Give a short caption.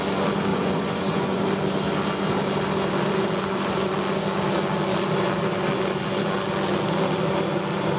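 Hughes 500 helicopter's engine and rotor running steadily while it pulls a stringing line, a constant even drone with no change in pitch.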